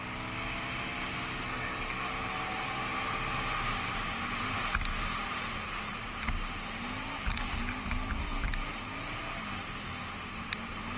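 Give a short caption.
Can-Am Renegade 800 ATV's V-twin engine running under the rider.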